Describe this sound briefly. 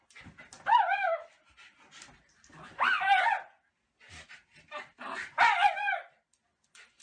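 Shiba Inus barking in rough play.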